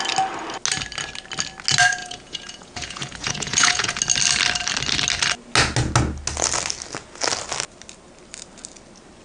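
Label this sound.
dishes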